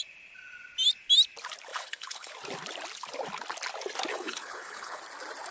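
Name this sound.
water and birds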